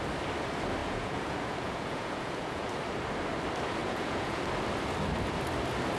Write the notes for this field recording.
Next to the cave, In the road, Traffic Sound, sound of the waves, Zoom H2n MS +XY